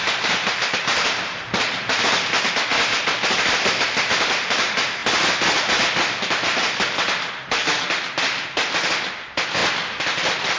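A string of firecrackers going off in a rapid, continuous crackle of sharp bangs, with a few brief lulls.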